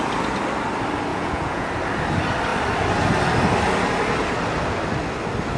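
Steady city road traffic noise: cars and motor scooters passing on the street, swelling a little about halfway through.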